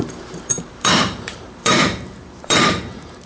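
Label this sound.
sledgehammer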